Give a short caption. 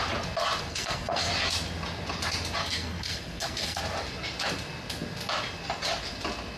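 A spoon scraping and knocking against a cooking pot while corn couscous is stirred into the pan drippings to make farofa.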